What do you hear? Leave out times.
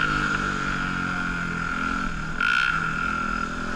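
Single-cylinder dual-sport motorcycle engine under way, its revs climbing and falling again and again as the rider works the throttle.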